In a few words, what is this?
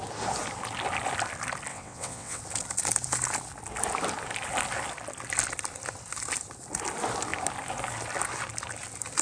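wet cement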